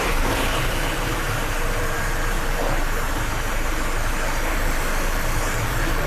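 Aerosol parts cleaner spraying in a steady hiss as the coupling parts are washed, with a low hum underneath. The spray cuts off right at the end.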